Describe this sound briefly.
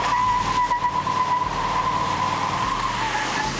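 A pickup truck doing a burnout on wet pavement: the engine runs hard with the rear tyres spinning and screeching.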